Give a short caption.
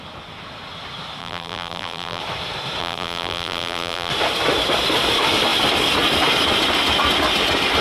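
Steam locomotive hauling a train of coaches passing by, its exhaust beats and wheels clattering over the rail joints. It grows louder as it approaches and fades as it draws away.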